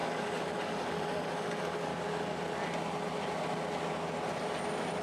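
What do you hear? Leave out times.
Steady interior drone of a 2002 Blue Bird CS transit bus at cruising speed, with its Cummins ISL9 diesel and road noise heard from inside the cabin. A steady whine runs through it, and there are three brief hisses.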